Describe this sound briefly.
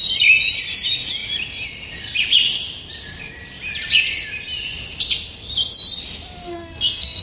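A chorus of small birds chirping and singing, with many short, high calls and trills overlapping and swelling and fading in loudness.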